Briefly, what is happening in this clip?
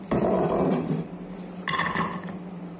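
Chef's knife dicing carrot on a plastic cutting board.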